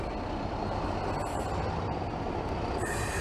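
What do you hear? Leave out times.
Diesel locomotive passing at speed close by.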